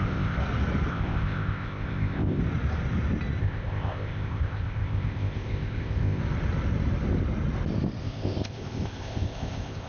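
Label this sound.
truck engine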